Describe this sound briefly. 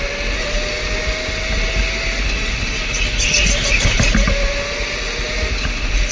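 Electric go-kart motor whining, its pitch rising and falling with speed, with the tires squealing in short bursts through the corners several times.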